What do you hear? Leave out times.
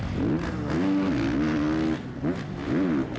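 Motocross bike engine heard close up from a camera on the bike, revving hard with the pitch climbing and dropping again and again as the throttle is opened and cut through gear changes and over jumps.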